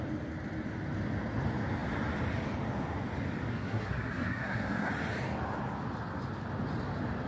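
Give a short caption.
Freight train of tank cars rolling past with a steady low rumble.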